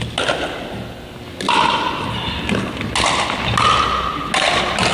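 Pickleball rally: hard paddles striking a plastic ball and the ball bouncing on a wooden gym floor. About six sharp pocks come a second or less apart, each ringing briefly in the large hall.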